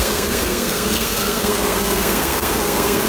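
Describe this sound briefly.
Honeybees buzzing around an opened hive frame: a steady, continuous hum of many bees.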